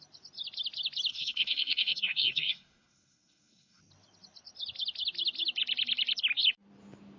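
A songbird singing two loud phrases of rapid repeated notes, each building in loudness. There is a pause of about two seconds between them.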